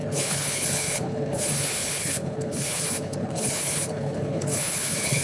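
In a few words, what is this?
spray can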